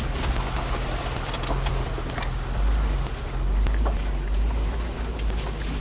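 4WD Jeep driving slowly over a rough dirt track: a steady low engine hum, with scattered knocks and rattles from the bumps.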